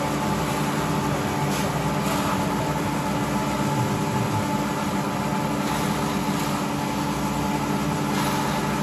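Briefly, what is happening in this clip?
Several engine-driven grass choppers running at once, a steady mechanical drone as grass is fed in and chopped.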